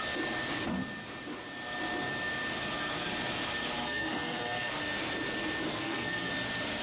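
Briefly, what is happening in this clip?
Chencan 5-axis CNC router's spindle running with a steady high whine while its ball-end cutter carves a foam-like block, with a steady hiss of cutting.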